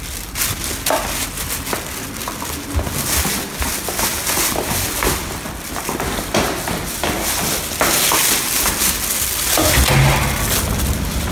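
A wall light switch clicks right at the start, then footsteps with scattered knocks and rustles from a phone camera carried by hand while walking. A loud thump comes about ten seconds in.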